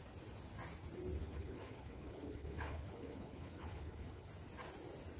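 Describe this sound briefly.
A cricket trilling steadily, a continuous high pulsing tone.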